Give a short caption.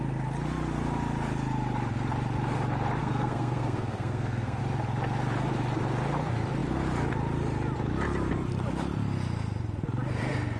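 Motorcycle engine running at low speed through a shallow, rocky stream crossing.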